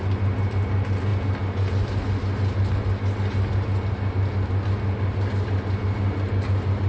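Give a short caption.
Spatula stirring and scraping sticky glutinous rice in a stainless steel wok.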